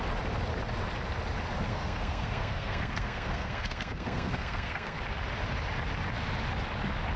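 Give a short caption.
Wind rushing over the on-board camera microphone of a moving mountain bike, with tyres rolling on a gravel track. A few short clicks and rattles from the bike come through.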